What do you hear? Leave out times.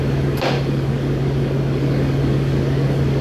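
Steady low mechanical hum of running room equipment such as a fan or cooling unit.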